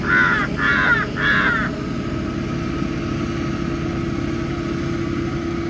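A crow cawing three times in quick succession, about half a second in, over a faint steady hum.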